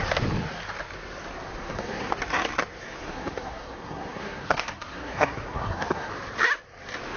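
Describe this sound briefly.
Skateboard wheels rolling over a concrete skatepark bowl, a steady rolling rumble that swells and fades as the rider carves the walls. Sharp clacks of the board come now and then.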